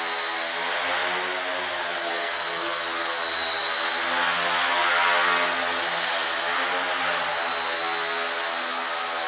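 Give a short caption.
Electric motor and propeller of a Breeze Pro FP3 indoor foam RC plane running in flight, a steady high whine over a buzzing hum that wavers with throttle.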